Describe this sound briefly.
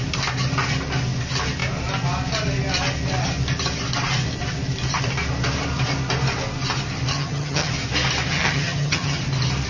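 Oil sizzling in a black iron frying pan as chopped green vegetables fry, with a steel ladle scraping and clinking against the pan as they are stirred, over a steady low hum.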